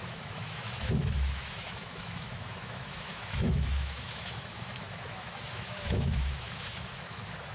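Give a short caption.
Hydraulic ram pump with 4-inch waste valves cycling.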